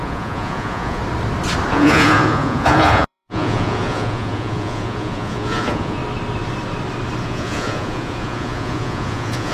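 Steel parts being handled on a steel workbench: a loud clatter and scrape of metal about two seconds in. Light taps of metal on metal follow as a round steel plate is fitted against the end of a stainless steel drum, over a steady mechanical hum.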